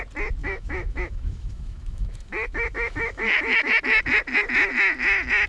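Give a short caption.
Rapid, almost unbroken mallard quacking and chatter.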